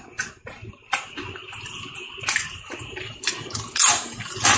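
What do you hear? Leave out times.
Close-miked crunching of ridged tomato-flavoured Bingo potato chips being bitten and chewed.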